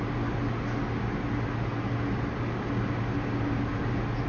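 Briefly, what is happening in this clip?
R62A subway car standing at the platform, its on-board air-conditioning and auxiliary equipment giving a steady, even hum with a few fixed low tones.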